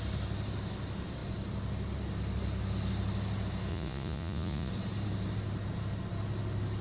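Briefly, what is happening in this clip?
Diesel engines of asphalt paving machinery, a pneumatic-tyred road roller and a tracked paver, running with a steady low hum.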